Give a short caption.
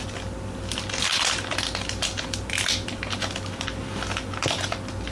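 Foil wrapper of a Pokémon booster pack crinkling as the pack is opened, in several short bursts with light clicks and taps between.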